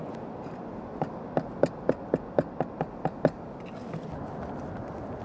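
A quick run of about ten sharp, slightly ringing knocks, about four a second, lasting a couple of seconds, made while frozen bait is handled at a plastic tackle tray, over a steady wash of wind and surf.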